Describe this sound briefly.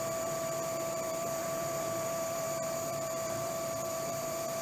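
CNC-converted South Bend lathe turning a steel ball crank handle under flood coolant: a steady, high-pitched whine from the machine over a constant hiss of coolant splashing on the work.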